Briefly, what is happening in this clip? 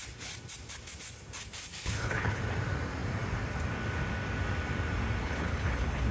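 Steady low roar of a glassblowing studio's gas-fired glory hole and shop fans.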